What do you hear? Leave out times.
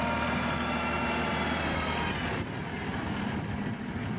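Mahindra 2815 HST compact tractor's three-cylinder diesel engine running steadily as the tractor drives about.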